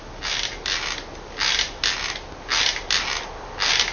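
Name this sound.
mechanism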